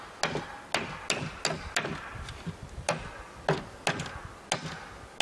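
A hammer striking a wooden board laid across sawhorses: about eleven sharp blows in short, uneven runs, with a pause near the middle.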